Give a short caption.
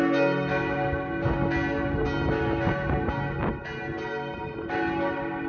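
Three of the four church bells cast by Otto in 1964, tuned to C-sharp, F-sharp and A-sharp, ring together as a swinging peal.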